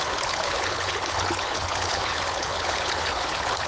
Listening by the stream through the Glen of the Downs Nature Reserve, Co. Wicklow, Ireland - The stream through the Glen
This is the sound of the stream running through the Glen of the Downs, combined with the stream of traffic that runs through the N11. Recorded with EDIROL R09.
29 July 2017, 13:30